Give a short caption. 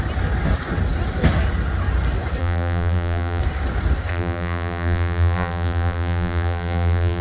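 Pickup truck engine running as it drives slowly down a ship's loading ramp onto the quay, over a steady low rumble.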